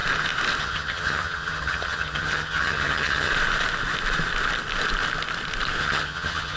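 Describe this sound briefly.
Steady hiss of travelling along rain-soaked streets: tyres on wet pavement with rain and wind on an outside-mounted camera, plus scattered light ticks of drops hitting it.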